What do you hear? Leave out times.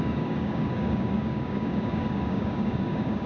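Steady cabin noise of an Embraer E175 airliner in flight: the drone of its two CF34 turbofans and the rush of air, with no breaks.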